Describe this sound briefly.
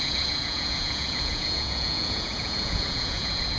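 Esky Belt CP V2 electric RC helicopter flying overhead, giving a steady high-pitched motor and rotor whine.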